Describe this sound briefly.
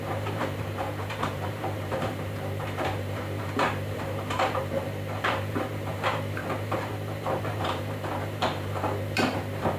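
Candy front-loading washing machine tumbling its load during a wash: a steady motor hum under irregular clicks and taps as the wet load turns in the drum.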